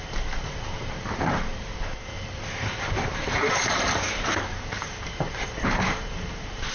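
Clothes being handled as they come off plastic hangers: sharp knocks about a second in and again about five and a half seconds in, with cloth rustling in between and a few smaller knocks near the end.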